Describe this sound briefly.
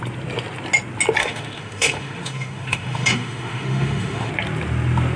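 Wooden spatula stirring rice simmering in milk in a metal pot.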